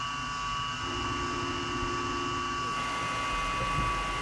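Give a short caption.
Studer S41 CNC cylindrical grinder's wheel grinding hardened O2 tool steel under flood coolant: a steady high whine over coolant splashing.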